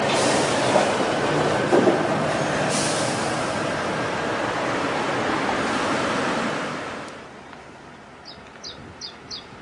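A heavy vehicle passes close by as an even rushing noise with two short hisses, then fades away. A small bird follows with about eight quick, short chirps, roughly three a second.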